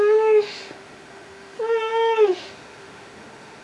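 A cat meowing twice: two drawn-out calls about a second and a half apart, the second longer and dropping in pitch as it ends.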